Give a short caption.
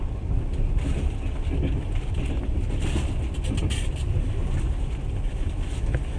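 Passenger train running, heard from inside the carriage: a steady low rumble of wheels on the track, with a few faint short rattles.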